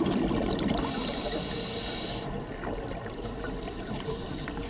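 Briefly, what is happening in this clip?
Scuba diver breathing through a regulator underwater.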